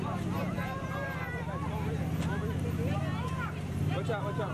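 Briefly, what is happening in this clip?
Children shouting and chattering over the steady hum of the inflatable water slide's electric blower.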